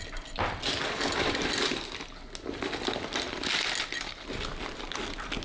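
Loose coins clinking and plastic snack wrappers crinkling as a handbag is rummaged for spare change, a run of irregular clicks and rustles.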